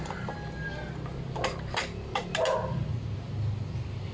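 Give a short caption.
Light handling of a motorcycle's license plate.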